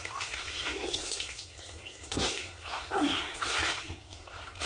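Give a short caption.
Wet towel mopping standing water off a flooded wooden floor: irregular sharp splashes and slaps as the towel is pressed and lifted, with water dripping and spattering back into the puddle as it is wrung out.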